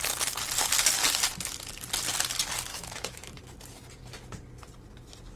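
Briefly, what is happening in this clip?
Cellophane wrapper of a baseball card pack crinkling and tearing as it is peeled open by hand.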